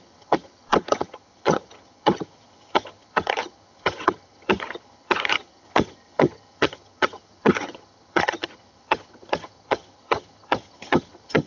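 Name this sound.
wood chopping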